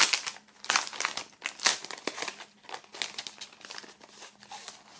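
Sealed clear plastic sleeve being pulled open and handled, crinkling in sharp irregular crackles, loudest in the first couple of seconds and lighter after.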